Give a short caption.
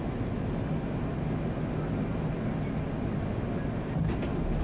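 Volvo 8900 city bus (B8RLE chassis) under way, heard from the front of the passenger cabin: steady diesel engine hum and road noise.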